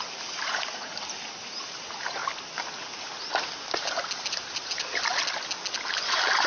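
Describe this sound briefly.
Hands groping through wet mud and shallow water: scattered small sloshes, squelches and crackles.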